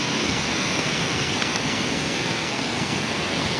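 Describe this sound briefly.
A waterfall: the steady, even rush of falling water, unbroken throughout.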